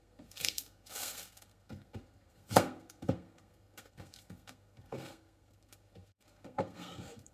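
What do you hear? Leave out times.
Chef's knife chopping an onion on a wooden cutting board.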